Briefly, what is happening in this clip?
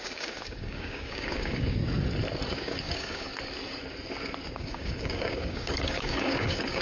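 Wind buffeting the camera microphone as a mountain bike rides fast down a dirt trail, with tyre roar on dirt and frequent clicks and rattles from the bike over bumps.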